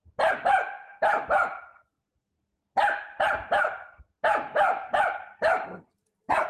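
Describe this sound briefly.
Small dog barking repeatedly at a cat, in quick runs of two or three barks.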